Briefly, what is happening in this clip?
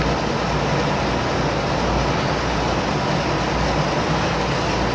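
Steady low hum and hiss of background machinery.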